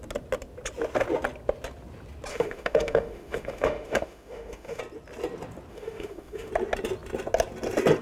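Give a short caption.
Plastic clips on a Honda Civic fuel pump module housing being pried apart with a metal pick: scattered small clicks and scrapes.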